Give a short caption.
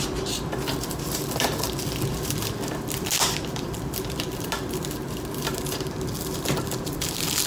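Packaging crinkling and tearing as a new skateboard deck is unwrapped: faint scattered rustles and clicks.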